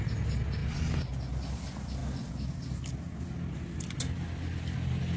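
A motor engine running steadily with a low hum, its pitch shifting slightly a couple of times, and a few faint clicks over it.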